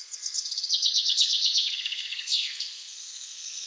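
Birds singing, faint and high-pitched: a rapid trill of quickly repeated notes through the first half, then a falling note about two and a half seconds in, and only faint chirping after.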